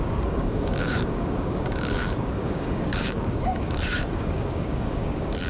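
Fishing reel ratcheting as line is pulled off it, in six short bursts about a second apart, over steady wind noise. The loose line is being taken by a live baitfish pulling on the hook.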